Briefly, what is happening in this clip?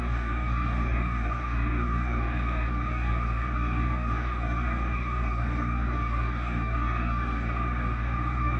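Motorcycle engine idling steadily, heard close up from a camera mounted on the bike itself.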